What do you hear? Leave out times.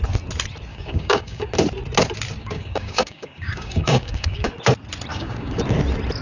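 Butter knife striking and prying into the grooves of a Lippert screwless window frame on an RV door: many sharp, irregular clicks and knocks as the frame's locks are worked loose.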